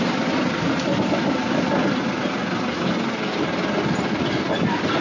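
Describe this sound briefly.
Vehicle engine running steadily while driving slowly over rough pasture, with occasional knocks.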